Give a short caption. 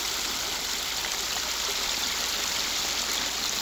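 Water of a small rocky stream cascading and splashing over stones: a steady, loud rushing.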